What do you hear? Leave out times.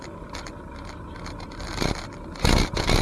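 Riding noise from a bicycle on a paved trail: steady wind and rumble on the microphone.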